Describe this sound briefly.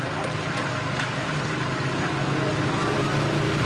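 Steady street traffic noise.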